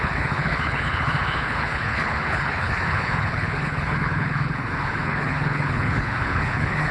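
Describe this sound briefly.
Steady rushing background noise with a low hum underneath, even throughout, with no distinct events.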